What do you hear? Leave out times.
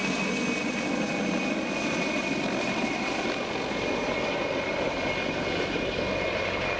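Mil Mi-2 helicopter flying overhead: steady beating of the rotor blades under the high whine of its twin turboshaft engines.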